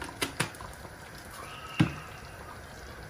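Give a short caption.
Chicken in a tomato, yogurt and cream sauce simmering in a pot, with faint scattered bubbling pops.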